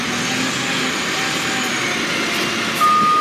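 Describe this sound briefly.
Diesel engine of a side-loading garbage truck driving past, its pitch rising and falling as it pulls away and changes gear.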